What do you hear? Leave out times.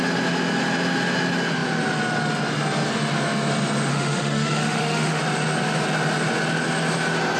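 Detroit Diesel engine of an aircraft pushback tractor running steadily under way, with a high whine over the engine note.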